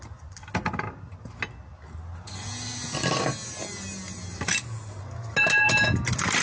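Hand tools working the locking bolt of a spare wheel cradle: scattered small metal clicks, then sharp metallic clinks with a brief ringing about five and a half seconds in, followed by a loud stretch of rattling and scraping near the end.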